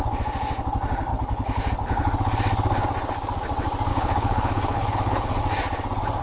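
Royal Enfield Himalayan 411's single-cylinder engine running steadily under a rider on a rough, broken road. Short bursts of noise come over it every second or so.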